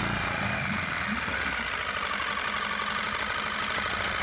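Lehr propane outboard motor running just after a pull start: its pitch shifts for the first second or so as it settles, then it runs at a steady idle. The owner has been unable to make this motor idle without stalling, and says a new carburetor has not cured it.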